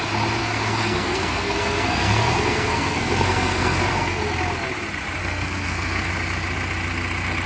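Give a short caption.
Diesel engines of a loaded Ashok Leyland tipper lorry stuck in mud and a JCB 3DX backhoe loader running.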